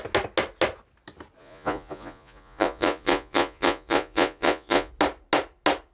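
Small hammer tapping nails through the thin wooden boards of a garden trug into its rim: a quick run of about five taps, a pause, then a steady run of about fourteen taps at roughly four a second.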